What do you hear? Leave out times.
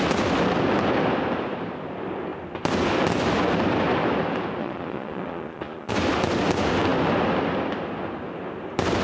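Aerial firework shells bursting.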